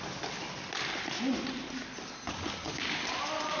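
Indoor five-a-side football in a large sports hall: about three sharp knocks of the ball being kicked and hitting the floor, amid players' running footsteps, in an echoing hall. A man shouts "Allez" at the end.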